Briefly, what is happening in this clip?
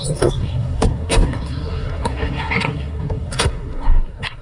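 Car engine idling with a steady low hum, and a handful of sharp clicks and knocks on top.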